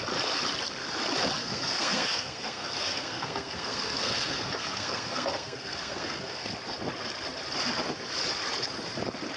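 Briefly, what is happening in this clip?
Water rushing and splashing along the hull of a small sailboat under way, with wind buffeting the microphone.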